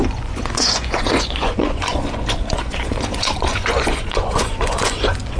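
A man biting and chewing pieces of chicken curry held in his hand, close to the microphone: many short crunching clicks, with sharper bites about half a second in and again between two and a half and three and a half seconds in.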